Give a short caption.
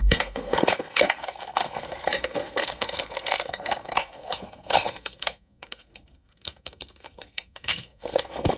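Scissors snipping through the foil wrapper of a chocolate surprise egg, and the foil crinkling and tearing as it is peeled off, in bursts of crackle and sharp clicks broken by short pauses.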